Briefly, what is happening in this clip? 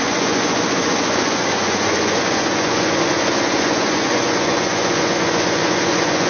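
Multi-head industrial embroidery machine running, its many needle heads stitching together in a loud, dense, steady chatter.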